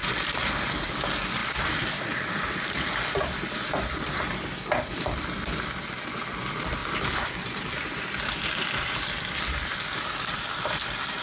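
Pork rib pieces with onion and butter sizzling in a hot wok while a wooden spatula stirs them, with scattered knocks and scrapes of the spatula against the pan; one louder knock about five seconds in.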